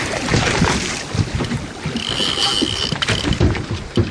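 Hooked Australian salmon splashing at the surface beside a boat, with wind on the microphone and water noise. A short high steady tone a little after two seconds in, and a few knocks near the end.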